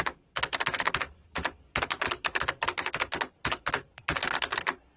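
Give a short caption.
Computer keyboard typing: quick runs of key clicks with short pauses between them.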